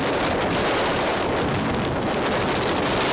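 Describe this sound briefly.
Heavy wind buffeting on the microphone over the noise of a moving vehicle on the road.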